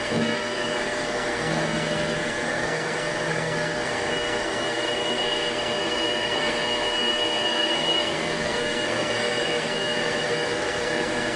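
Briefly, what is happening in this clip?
Manual metal lathe running steadily with a thin high whine over its hum, while a short cold-rolled steel blank turns in the chuck and is faced off by hand.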